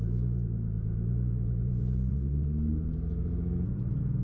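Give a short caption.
Nissan GT-R R35 twin-turbo V6 with a near-straight-piped aftermarket exhaust, heard from inside the cabin.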